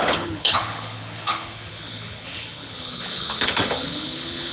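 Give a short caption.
Sheet-metal forming machines working stainless steel: a CNC folder and a corner-forming machine.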